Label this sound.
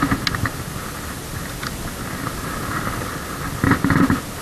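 fishing reel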